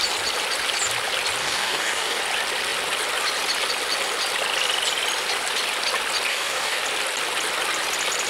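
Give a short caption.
Steady rushing of flowing water, like a stream.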